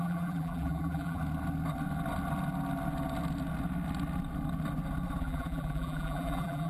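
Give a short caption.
Motorcycle engine running steadily at road speed, heard from the bike itself, its pitch slowly rising and falling as the rider opens and eases the throttle through the bends.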